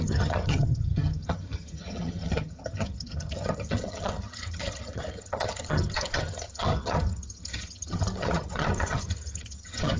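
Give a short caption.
Metal clicking and clinking of a box-end wrench being worked on the water pump bolts of a Caterpillar 3304 engine in a cramped spot behind the fan shroud.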